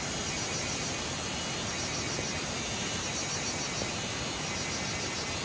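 Steady rush of a waterfall, thin streams falling onto rock and into a pool, with faint insect chirring above it.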